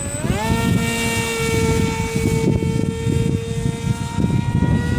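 Electric brushless motor and propeller of a small RC model biplane (1650 kV Blitz motor): the whine rises sharply as the throttle opens about half a second in, then holds steady. Gusty wind rumbles on the microphone underneath.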